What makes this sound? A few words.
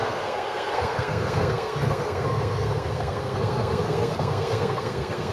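freight train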